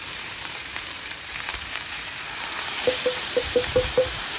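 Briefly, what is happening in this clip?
Shrimp and fried rice sizzling on a hot steel Blackstone flat-top griddle while a metal spatula scrapes, chops and tosses them across the cooktop in repeated short strokes.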